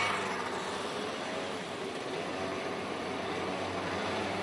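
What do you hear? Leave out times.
A group of small motor scooters running, riding off and passing close one after another.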